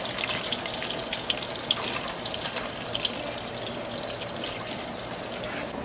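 Diced potatoes frying in a pot of oil: a steady sizzle with scattered crackles, and a couple of light clicks.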